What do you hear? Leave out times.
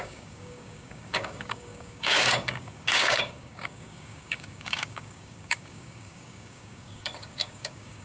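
DeWalt DCF899 20V brushless cordless impact wrench run in short bursts on a trailer wheel's lug nuts.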